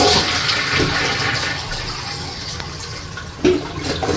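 Toilet flushing: water rushes through the bowl and drains in a complete flush, loudest at the start and fading. A short knock comes about three and a half seconds in.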